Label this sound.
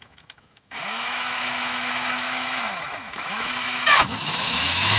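toy motor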